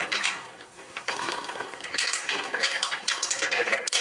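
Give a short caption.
Heavy steel log chain rattling and clinking as it is pulled through a slot in a steel pallet fork frame and latched, the links knocking on each other and on the metal.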